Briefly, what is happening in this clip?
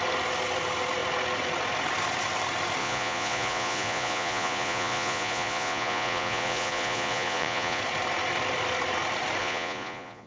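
Wood lathe running steadily with a square-sectioned leg blank spinning, a dense mechanical noise with a steady hum.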